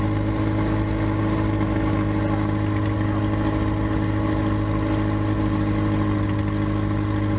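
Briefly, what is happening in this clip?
Demolition derby car engine running.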